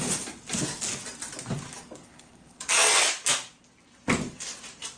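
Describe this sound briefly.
Packing tape in a handheld tape-gun dispenser.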